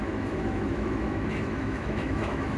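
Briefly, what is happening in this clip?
Alstom electric train running, heard from inside the passenger carriage: a steady rumble of wheels on track under the hum of the traction equipment's cooling fans.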